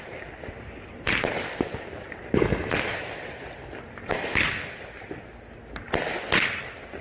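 Consumer aerial fireworks cake firing shells that burst overhead: sharp bangs in close pairs, four pairs roughly a second and a half apart.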